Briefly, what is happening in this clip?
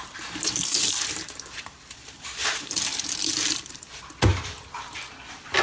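Soaked sponges squelching and dripping as a wet hand squeezes and handles them in a washing machine drum. The sound comes in several short wet bursts.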